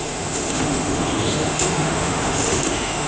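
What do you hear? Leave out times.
Pot of plums in syrup simmering with a faint steady hiss.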